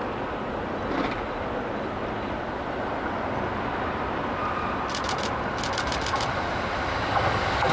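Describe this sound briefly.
JR East 211 series electric multiple unit approaching and passing at speed: the rumble builds.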